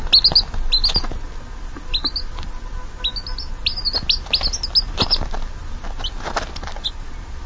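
Domestic chicken chick peeping: short, high-pitched peeps that slide downward in pitch, in quick runs of two to four, stopping about seven seconds in.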